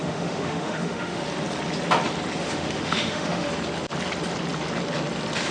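Braised pork belly sauce bubbling and sizzling in a clay pot over a gas burner, a steady simmer with a couple of sharp ticks about two and three seconds in.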